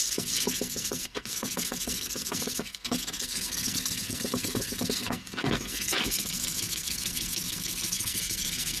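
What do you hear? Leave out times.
Hand sanding the cast-iron body of an old Schuerhoff iron with sandpaper.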